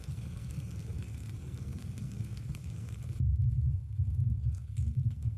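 Chicken wings sizzling and crackling on a wire grill over hot charcoal. About three seconds in, the sizzle drops away suddenly and a low rumble takes over.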